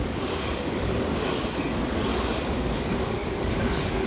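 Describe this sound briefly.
A train passing through.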